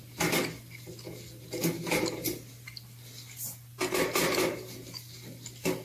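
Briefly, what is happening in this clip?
Gloved hands handling a metal shower panel's back housing and cover with a screwdriver: scattered knocks, clicks and clatter.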